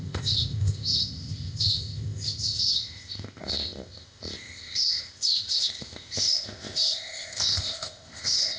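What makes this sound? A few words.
bird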